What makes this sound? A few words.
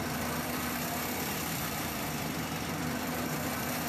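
vibratory pile hammer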